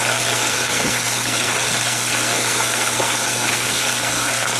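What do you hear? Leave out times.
Chicken pieces frying in hot oil in a deep pot, a steady sizzle and bubbling.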